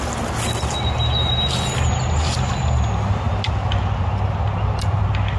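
Outdoor ambience with a steady low rumble and a few faint high whistles, broken by small sharp clicks from handling an arrow at a longbow, the sharpest about three and a half seconds in.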